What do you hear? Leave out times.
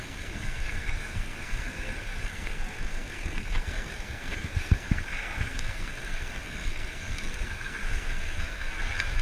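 Mountain bike rolling over a dirt trail: an uneven low rumble of the tyres on the ground, carried through the handlebar-mounted camera, over a steady high-pitched hum.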